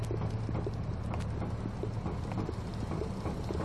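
Footsteps on asphalt, heard as irregular light clicks, over a steady low hum.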